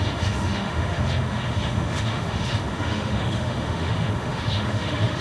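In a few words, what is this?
rooster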